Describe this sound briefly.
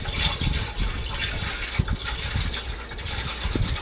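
Coolant poured from a plastic jug into a radiator filler neck.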